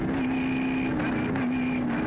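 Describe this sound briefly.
Shelby Can-Am race car's 3.3-litre V6 under hard load, heard very loud and close from a rear-mounted camera.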